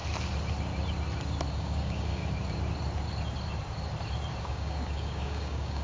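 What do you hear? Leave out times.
A horse trotting on a sand arena, its hoofbeats soft under a steady low rumble.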